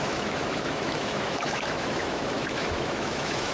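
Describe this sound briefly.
Seawater trickling and lapping in a shallow tidal rock pool: a steady watery wash with faint scattered drips and pops.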